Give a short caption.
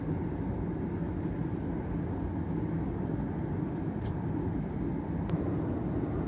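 Steady in-flight cabin drone of an Airbus A320-214, its CFM56 engines and airflow heard from a passenger seat.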